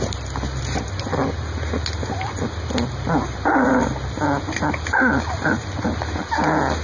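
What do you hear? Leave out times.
Nineteen-day-old Shar Pei puppies whining and squealing in short cries.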